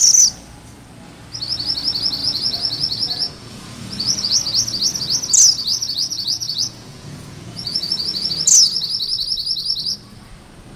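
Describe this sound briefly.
Mantenan gunung merah (a red minivet) singing: groups of short, loud, high notes alternate with fast rolling trills ('ngerol'), the pattern repeating over and over.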